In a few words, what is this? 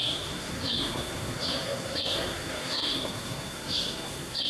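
bird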